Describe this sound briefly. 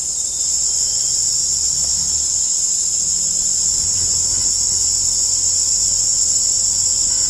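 Insects chirring in a steady, unbroken high-pitched drone.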